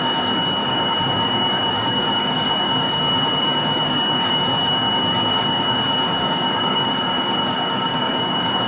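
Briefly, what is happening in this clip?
R42 subway car standing in a station, its onboard equipment humming: a steady high-pitched whine of several tones over a hiss.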